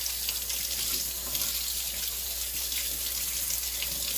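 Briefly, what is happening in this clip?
Kitchen faucet running steadily into a metal sink while lathered shoelaces are rinsed by hand under the stream.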